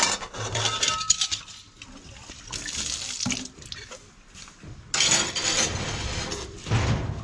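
Water running and splashing, starting and stopping in several stretches of a second or two.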